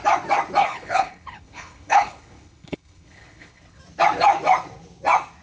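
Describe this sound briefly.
Pug puppies play-barking and yapping in quick runs of short barks, with several runs broken by short pauses while they chase and wrestle.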